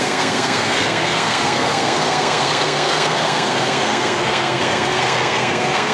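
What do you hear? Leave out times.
A pack of dirt-track modified race cars at full race pace, many engines running together loud and unbroken, their pitches rising and falling as cars accelerate and lift through the turns.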